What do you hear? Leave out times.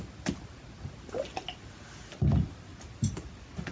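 Sticky slime, mixed with Dial soap, being stretched, pulled apart and kneaded on a tabletop: irregular wet snapping, clicking and tearing sounds.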